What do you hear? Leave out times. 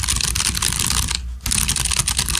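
Fast typing on a Keychron K7 low-profile mechanical keyboard with Brown optical switches, picked up close to the keys: a dense run of key clicks and clacks, broken by a few short pauses.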